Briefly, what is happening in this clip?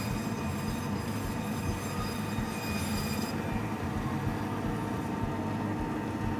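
Biro meat bandsaw running, its blade cutting the chine bone off a pork loin.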